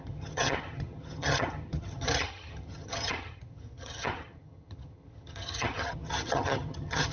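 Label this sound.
knocking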